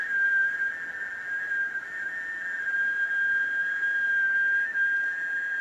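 A long whistled tone held steadily at one high pitch, with a fainter second tone sounding just above it. It is the healer's sound-healing tone, in which he tells the listener to notice two sounds overlapping in one place.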